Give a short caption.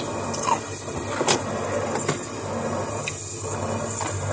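Plastic ice cube trays being handled and slid over a frosted freezer plate: irregular scraping, knocks and crunching of frost and ice.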